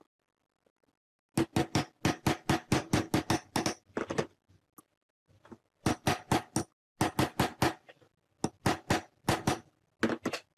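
Hammer tapping on a steel socket used as a drift, driving a bearing down onto an electric chainsaw motor's armature shaft: runs of quick, sharp taps, about four a second, with short pauses between runs.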